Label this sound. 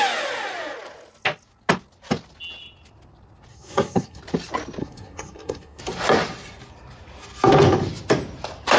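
miter saw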